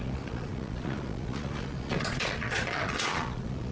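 A few short clicks and knocks, about two to three seconds in, of small hard objects being handled on a table, over a low room hum.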